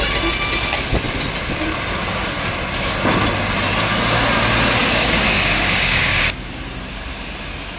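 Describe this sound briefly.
Heavy diesel trucks and a bus running close by.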